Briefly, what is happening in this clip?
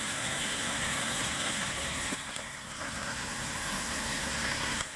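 Small tractor engine running steadily as it hauls a loaded log trailer, with a small child's high, sliding calls several times over it.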